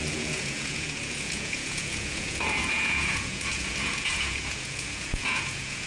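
Chopped elephant yam stems sizzling in hot coconut oil in a steel frying pan, a steady hiss, with a few knocks against the pan about two and a half seconds in, around the middle and near the end.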